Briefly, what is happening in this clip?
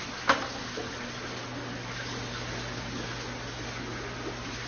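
Steady water hiss and bubbling from aquarium filtration and an air stone, over a steady low hum.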